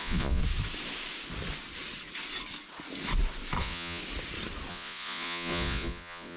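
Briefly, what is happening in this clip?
Loose hay rustling as it is worked with a pitchfork.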